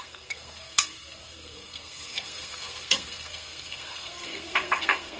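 Chopped onions and freshly added onion paste sizzling in hot oil in a non-stick wok while being stirred. Metal utensils knock against the pan in a few sharp clicks, several in quick succession near the end.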